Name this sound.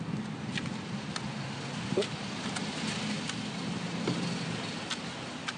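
car engine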